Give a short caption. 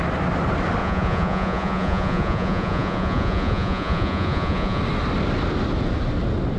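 Heavy tow truck driving at speed: a steady low engine drone under loud road noise.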